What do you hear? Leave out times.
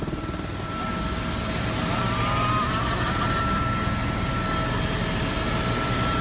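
Helicopter engine and rotor noise heard inside the cabin in flight: a loud, steady din with a steady high whine running through it.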